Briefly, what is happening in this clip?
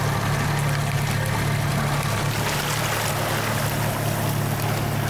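A 30 hp outboard motor running steadily with the boat under way, with water rushing along the hull.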